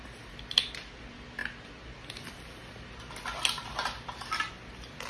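Light clicks and clatter of plastic toy kitchen pieces being handled: a plastic lid set on a toy pot, then plastic toy food rummaged in a plastic basket. Scattered single clicks, with a quicker run of them about three seconds in.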